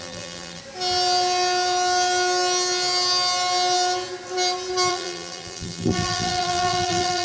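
Horn of a WAG9H electric locomotive hauling a BCNA freight rake: a long steady blast of about three seconds, a short toot, then another long blast. A sharp thump sounds just as the last blast starts.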